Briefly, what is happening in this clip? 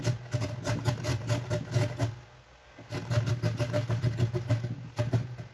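Carrot being grated on the coarse side of a stainless steel box grater held upright on a plate.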